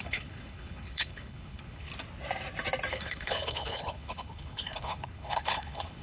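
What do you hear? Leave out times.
Metal cookware being handled for boiling water: a series of sharp clinks and knocks.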